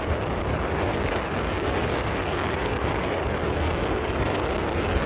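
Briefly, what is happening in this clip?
Wind buffeting the microphone from a moving car, mixed with road noise.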